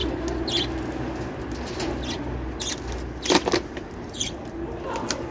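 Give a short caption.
Budgerigars chirping in short, scattered calls, with bursts of wing flapping as birds fly about the aviary.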